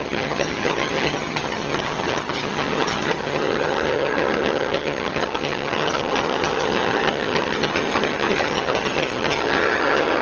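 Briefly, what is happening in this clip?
Two steam locomotives, Quincy Railroad No. 2 and Clover Valley Lumber Co. No. 4, work past at close range with a rapid chuffing. A long string of passenger cars follows, rolling by with wheels clicking over the rail joints.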